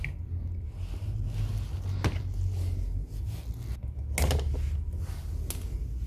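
A few sharp clicks and taps of pliers and a small cartridge fuse being handled on a TV power board, the loudest about two-thirds of the way through, over a steady low hum.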